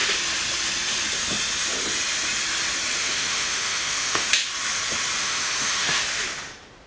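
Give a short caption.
Electric drive motors and gears of a model ZIL-135 truck whirring steadily as it drives and climbs an obstacle.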